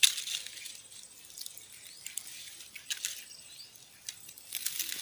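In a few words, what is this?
rustling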